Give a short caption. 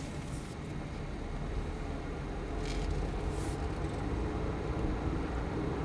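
Car engine and tyre noise heard from inside the car while driving, the engine note rising as it pulls away and again later after a lull. A few sharp clicks or rattles sound here and there.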